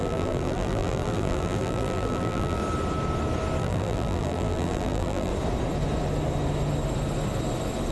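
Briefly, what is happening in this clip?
Loud, steady machinery din of a ship's engine room running, with engines, pumps and ventilation blending into one continuous noise. A low hum sits under it, with a few faint high whines.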